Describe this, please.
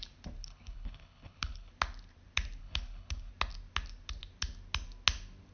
Sound effects > Natural elements and explosions
Wet Slaps/Footsteps
A wet slapping sound. Made by smacking a bowl of water, but reminds me of hurried footsteps.